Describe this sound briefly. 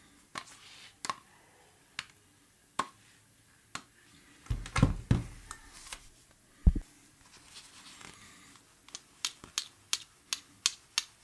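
Hunting gear being handled to show the noises it makes: hard knocks of binoculars against a rangefinder.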